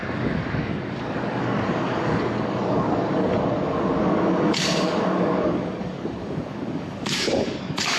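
Three shots from an AEA HP SS semi-automatic .22 PCP air rifle: one sharp report about four and a half seconds in, then two more close together near the end, each echoing briefly under a concrete bridge. Under them runs a steady low rumble.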